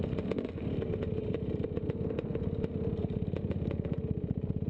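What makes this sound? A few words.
dirt bike engine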